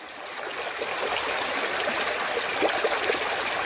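A small rocky stream running over stones: a steady rush of water with little gurgles. It fades in over the first second and cuts off suddenly at the end.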